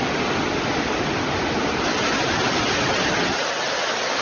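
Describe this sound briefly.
Waterfall pouring into a rocky pool: a steady rush of falling water.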